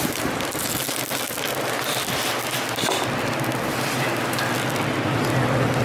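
Shellfish sizzling in foil shells over a charcoal grill, with small crackles and pops and one short knock about two and a half seconds in.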